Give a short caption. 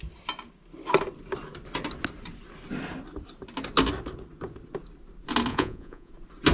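Irregular clicks, light clanks and rustles of a breaker block on its sheet-metal mounting plate, and its wires, being handled and refitted inside an air handler cabinet.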